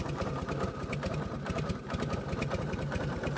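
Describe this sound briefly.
Vintage Harley-Davidson Panhead V-twin engine running steadily at idle.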